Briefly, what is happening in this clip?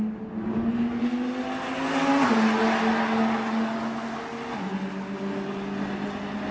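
GT race car engine accelerating past along the straight. The engine note climbs.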